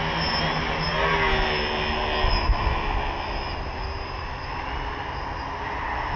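Small multirotor (tricopter) flying at a distance: the buzz of its electric motors and propellers, with the pitch shifting as the throttle changes, over a low wind rumble on the microphone.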